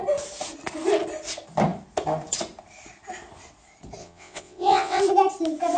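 A child's voice chanting 'evet' at the start and again near the end, with scattered short knocks and bumps in between.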